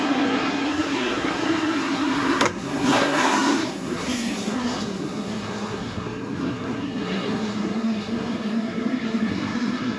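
Production sedan race cars running on a speedway, engines revving up and down as they lap, with a sharp surge in revs about two and a half seconds in.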